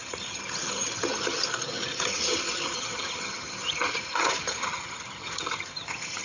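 BMX bike rolling on asphalt, its freewheel ticking lightly as it coasts. Just before the middle come two sharp clacks close together, the loudest sounds.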